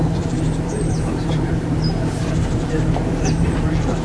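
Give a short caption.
Canal cruiser's inboard engine running steadily at low speed, a constant low hum, with a few short high chirps above it.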